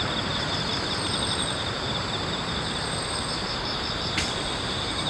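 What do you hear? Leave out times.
A steady chorus of insects chirping in fast, high-pitched pulsed trills.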